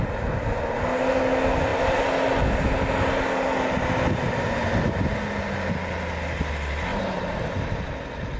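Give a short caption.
Mercedes-Benz Unimog's diesel engine working hard as the truck ploughs through deep snow.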